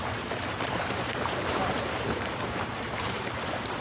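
Steady sea ambience: water washing, with wind noise and faint crackles.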